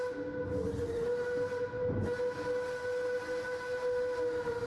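Narrow-gauge steam locomotive's whistle sounding one long, steady blast over a hiss of steam.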